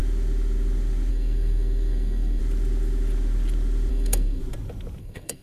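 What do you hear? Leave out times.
Car engine running, heard from inside the cabin: a steady deep rumble that fades in.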